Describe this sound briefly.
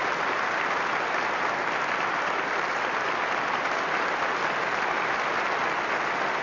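Large crowd applauding steadily.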